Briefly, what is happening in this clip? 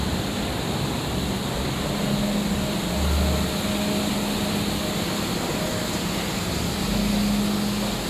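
Man-made waterfall pouring into a lake: a steady rushing of falling water.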